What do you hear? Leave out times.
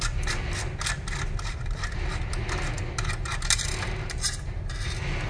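Small, irregular metal clicks and scrapes as a screw is worked loose from a sheet-steel chassis panel, over a steady low hum.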